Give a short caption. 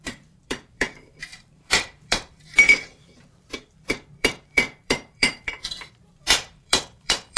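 Blacksmith's hand hammer striking hot iron on an anvil, drawing out one leg of a split strap-hinge finial, in irregular runs of blows, each with a short metallic ring.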